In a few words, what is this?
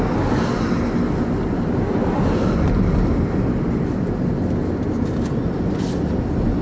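car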